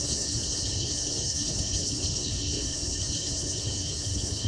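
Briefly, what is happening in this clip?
Steady night ambience: a high, even chorus of insects, with a faint low hum beneath.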